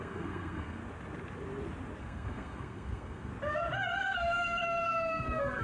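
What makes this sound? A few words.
rooster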